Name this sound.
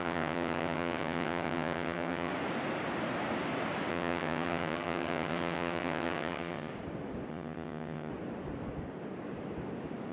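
river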